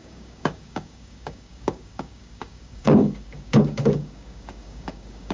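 High-heeled shoes clicking on concrete stairs, a steady run of footsteps about two a second, with a few louder steps around the middle.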